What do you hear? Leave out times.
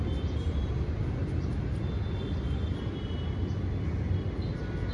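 Steady street traffic noise: an unbroken low rumble of passing vehicles, with faint high tones here and there.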